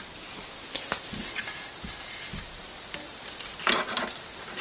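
Light metallic clicks and taps of disassembled Mosin Nagant rifle parts being handled, with a louder cluster of knocks about four seconds in as the barreled action fitted with the Timney trigger is picked up.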